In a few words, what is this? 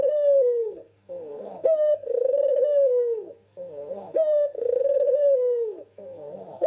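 dove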